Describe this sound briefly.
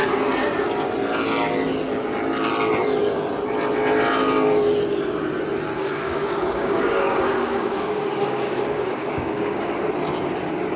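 Stock race cars running laps on a paved oval, their engines rising and falling in pitch as they pass by one after another.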